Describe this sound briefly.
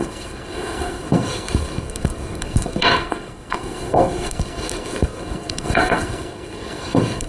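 Wooden rolling pin rolling out a thin disc of khinkali dough on a wooden board: soft rolling and rubbing with about six scattered light wooden knocks.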